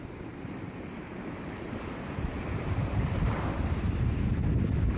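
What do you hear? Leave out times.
Small Caspian Sea waves breaking and washing up a shell-and-pebble beach.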